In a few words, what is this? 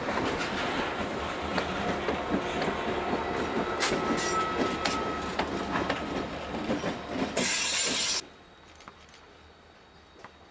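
freight train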